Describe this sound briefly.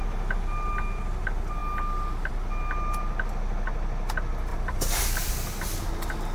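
Semi-truck backing up.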